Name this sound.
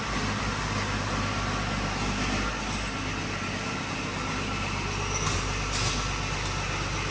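truck engine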